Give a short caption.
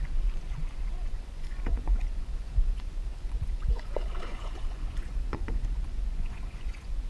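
A fishing kayak floating on open water: a steady low rumble of water and air, with scattered light clicks and knocks of gear against the hull.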